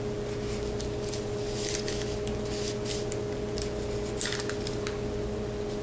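Soft rustling and crinkling of thin paper being rolled and twisted around a wooden cartridge former to make a paper rifle cartridge, with a few brief rustles about two seconds in and again a little after four seconds, over a steady faint hum.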